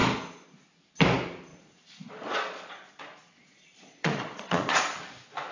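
Hollow plastic clunks and knocks as the DeWalt wet/dry vacuum's plastic tank and powerhead are handled: two sharp knocks near the start, a softer one in the middle, then a quick cluster near the end.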